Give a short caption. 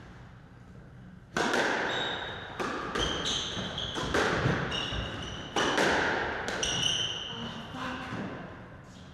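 Squash rallies on a hardwood court: a squash ball smacked by racquets and hitting the walls in quick runs of sharp hits, with short squeaks of court shoes on the wooden floor. There are pauses between the runs.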